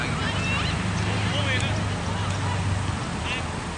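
Outdoor ambience: a steady low hum with faint voices and short, high, scattered calls over it.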